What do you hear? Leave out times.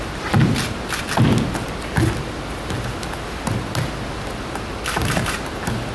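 Bare feet thudding on a studio dance floor as a dancer runs and leaps: about nine irregular landings.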